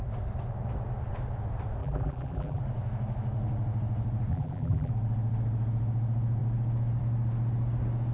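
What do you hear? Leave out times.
Camper van driving along a road: a steady, loud engine drone with road and tyre noise.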